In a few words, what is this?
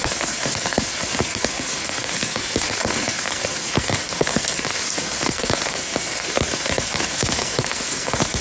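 rain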